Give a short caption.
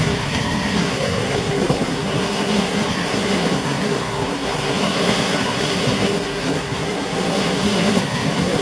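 Passenger coaches of a locomotive-hauled train rolling past at low speed.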